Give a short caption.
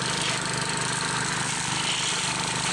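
Gravely Commercial 12 walk-behind tractor's engine running steadily under load while its brush hog mower cuts through thick brush, the engine note holding even without bogging.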